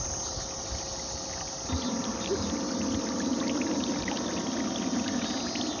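Water noise from a radio-controlled model boat cruising, its wash growing louder a little over one and a half seconds in, under a steady high hiss.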